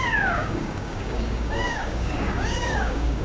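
Young kitten mewing four times, each high mew rising then falling in pitch. The first is the longest and loudest, and three shorter mews follow about a second apart.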